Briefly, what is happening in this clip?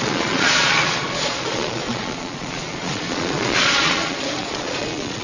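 Vertical form-fill-seal packaging machine with a multi-head weigher running.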